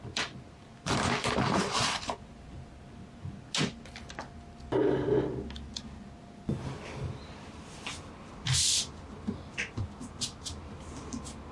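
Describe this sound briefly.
Hands topping a pizza: a plastic bag of shredded cheese and parchment paper rustling and crinkling in short bursts, with scattered light clicks and taps.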